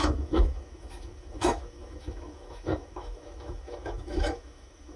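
Hand screwdriver working threadlocker-coated screws out of a sheet-metal firewall case: scattered small clicks and short scrapes of the bit in the screw heads, with a few sharper taps about a second apart. The screws are stiff with Loctite.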